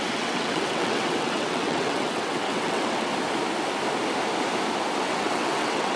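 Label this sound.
ocean surf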